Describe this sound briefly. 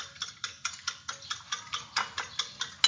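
Wire whisk beating egg and milk batter in a ceramic bowl.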